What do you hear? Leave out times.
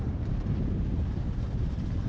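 Heavy wind rumble on the microphone of a camera carried by a downhill skier.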